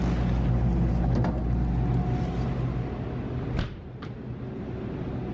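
Steady electrical hum of refrigerated glass-door freezer cases, with a couple of light clicks and one sharp knock a little under four seconds in. After the knock the hum is quieter.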